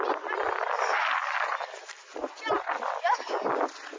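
Indistinct voices outdoors, with a few short pitched calls or shouts over a steady background noise.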